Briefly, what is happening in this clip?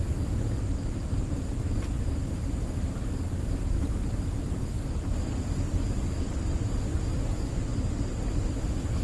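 Steady low rushing rumble of water pouring through a dam spillway, with a thin, steady high insect drone above it.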